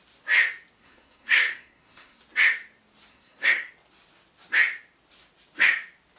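A man's sharp, hissed exhalations, one on each rep of a two-handed kettlebell swing, about once a second, seven in all.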